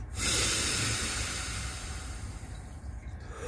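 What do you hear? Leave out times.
A man doing Wim Hof power breathing: deep, rushing inhales and forceful exhales through pursed lips, about a dozen full breaths.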